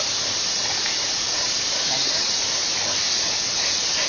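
Steady outdoor background hiss picked up by a security camera's microphone, with faint, indistinct voices in the first half.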